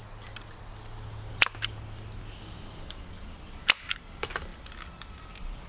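Toy potato spud gun firing potato pellets at cardboard toilet-roll tubes: two sharp pops about two seconds apart, then a few lighter clicks as pellets strike and a tube is knocked over.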